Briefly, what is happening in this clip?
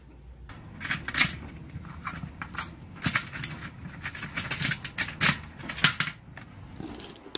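Plastic Connect Four discs and grid clicking and clattering in quick irregular clusters as a coati handles the discs and pushes them into the slots.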